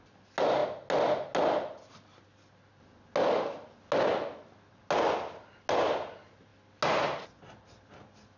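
Mallet blows on a softwood frame, knocking tenons home into their mortises: eight sharp wooden knocks in irregular groups, then a few faint clicks near the end.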